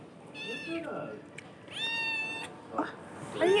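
Kittens meowing: a short high meow that falls in pitch about half a second in, a longer, steady high-pitched meow at about two seconds, and louder calls near the end. Hungry kittens begging for food.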